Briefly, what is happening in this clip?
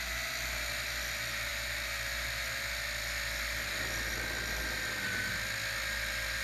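Electric motors and propellers of a small radio-controlled camera aircraft, heard from its onboard camera: a steady whine whose pitch steps down slightly a couple of times.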